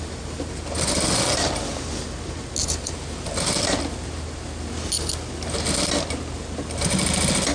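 Industrial lockstitch sewing machine stitching in several short bursts with pauses between, as the seam is fed through a little at a time.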